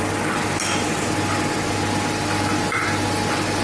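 Metal spoon clinking twice against a glass bowl, about a second in and again near three seconds, as a thick spice paste is mixed, over a steady low hum.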